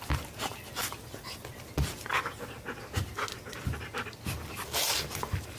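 Golden retriever panting and snuffling while it mouths a person's hand right at the microphone: irregular breathy puffs, the strongest about five seconds in, with sharp knocks near the start and about two seconds in.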